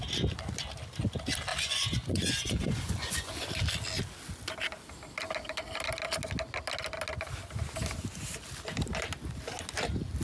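Irregular clicking and rattling of plastic electric-fence gate handles and their metal hooks being worked loose from a wooden post, over low rumbling noise on the microphone.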